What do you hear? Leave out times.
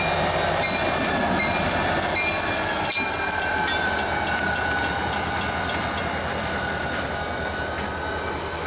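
A diesel locomotive's engine runs steadily as it rolls slowly over a road grade crossing. The crossing signal's bell dings over and over at an even pace, and a thin whine drifts slowly in pitch.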